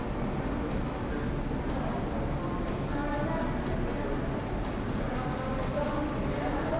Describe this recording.
Outside of Liverpool. Now part of the shopping center and was previously a parking lot. I made this recording on june 15th, 2022, at 2:11 p.m. I used a Tascam DR-05X with its built-in microphones and a Tascam WS-11 windshield. Original Recording: Type: Stereo, Esta grabación la hice el 15 de junio 2022 a las 14:11 horas.